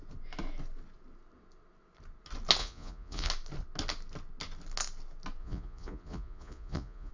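Thick, overactivated slime being kneaded, squeezed and stretched by hand, giving an irregular run of clicks and pops over a soft squelch. It is quiet for the first two seconds or so before the popping starts.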